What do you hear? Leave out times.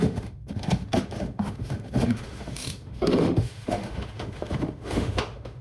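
Cardboard shipping carton being handled.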